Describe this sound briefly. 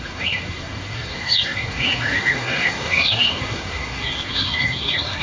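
Bird chirps and whistles in an added soundtrack.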